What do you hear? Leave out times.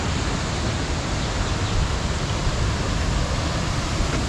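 Steady rushing noise on a small camera's microphone, from outdoor air and distant creek water.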